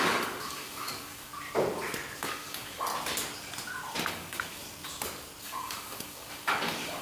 Audun-le-Tiche, France - The pit
At the bottom of the 90 meters mining pit. Some small drops are falling.